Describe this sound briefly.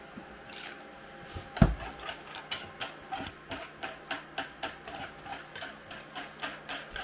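Wire whisk beating eggs and milk in a plastic bowl.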